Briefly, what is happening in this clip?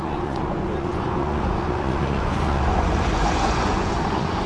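A motor vehicle passing.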